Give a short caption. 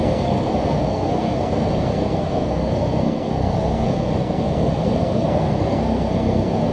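A B-17 Flying Fortress's four Wright R-1820 Cyclone radial engines running steadily at low power on the ground, a loud, even drone.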